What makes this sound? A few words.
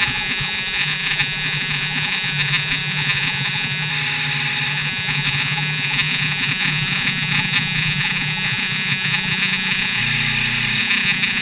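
CNC mill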